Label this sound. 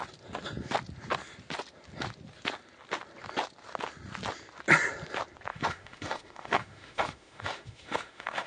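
footsteps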